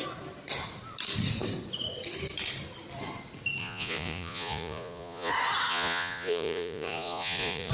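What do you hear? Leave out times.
Badminton rackets striking a shuttlecock, sharp pops at irregular intervals, with thuds of footfalls and voices of players in the hall.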